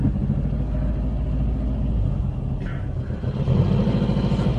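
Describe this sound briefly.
A vehicle's engine running with road noise, heard from inside the cabin as it rolls slowly.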